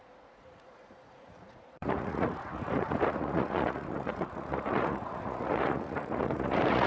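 A faint steady hum for about two seconds, then loud, gusty wind noise buffeting the microphone starts suddenly and runs on while riding a bicycle.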